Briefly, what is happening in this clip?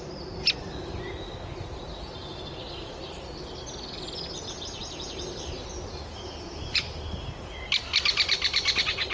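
Great spotted woodpeckers calling at a nest hole.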